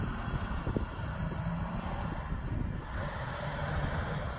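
Volvo A40E articulated dump truck driving across a field, its diesel engine running with a steady low rumble, with some wind on the microphone.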